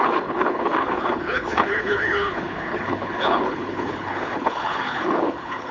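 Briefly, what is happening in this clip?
A man talking outdoors into a phone, over steady background noise.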